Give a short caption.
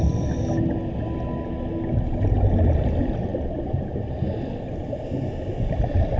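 Muffled underwater ambience picked up by a diver's camera: a dense low rumble and gurgling of water, with faint steady tones underneath.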